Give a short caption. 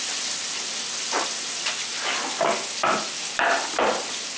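Food sizzling in a frying pan on the stove, a steady hiss throughout.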